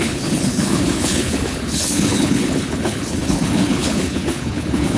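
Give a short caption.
Freight train of tank cars and covered hoppers rolling past close by: a steady rumble of steel wheels on rail, with frequent clicks as the wheels go over the track.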